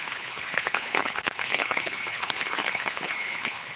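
Rain falling, with many irregular sharp drop hits close by.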